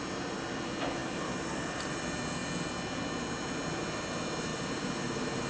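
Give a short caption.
Steady hum of a parked electric limited-express train's equipment, with a Kintetsu red-and-white commuter train approaching and pulling into the platform, growing louder over the last part as its motor tones come in. A few short clicks sound along the way.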